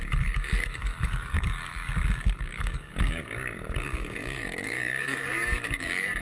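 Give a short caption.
Motocross bike engine revving up and down while towing on a rope over a snow track. Heavy wind buffets the microphone.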